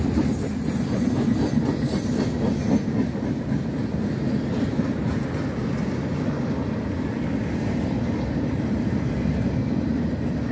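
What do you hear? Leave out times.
Freight train cars rolling past at speed: a steady heavy rumble of steel wheels on the rails.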